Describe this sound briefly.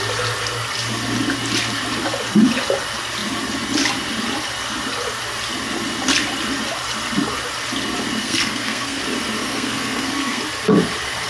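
Cold tap water running into a bathroom sink.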